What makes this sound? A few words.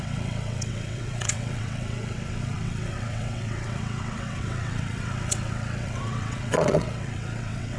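plastic packaging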